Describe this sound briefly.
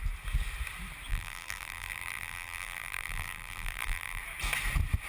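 Ice hockey play heard through a helmet-mounted GoPro's waterproof housing. Skates on the ice make a steady muffled hiss with irregular low thumps.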